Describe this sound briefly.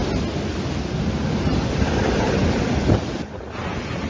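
Storm waves breaking and surging against a harbour wall.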